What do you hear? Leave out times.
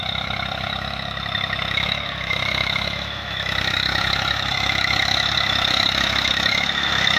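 Diesel engines of a Mahindra 275 DI and an Eicher 380 tractor running steadily under load while pulling cultivators through dry soil.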